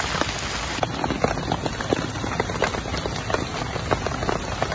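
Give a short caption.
Wood campfire crackling steadily, with many small sharp pops and ticks.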